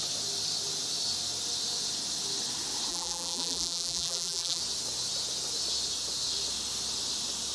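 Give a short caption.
Insects calling in a steady, high-pitched chorus, an unbroken shrill buzz that does not let up.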